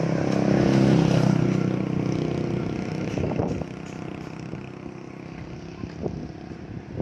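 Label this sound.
vehicle engine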